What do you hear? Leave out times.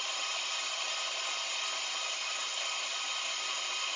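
Hi-Power metal lathe running while the tool takes a full-diameter turning cut on a large welded disc.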